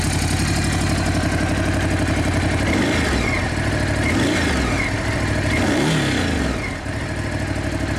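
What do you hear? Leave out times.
Ducati Scrambler 1100's air-cooled L-twin on its stock exhaust idling.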